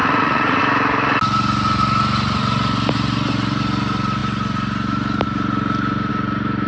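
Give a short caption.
Wheel Horse garden tractor's small engine running steadily as the tractor drives over grass.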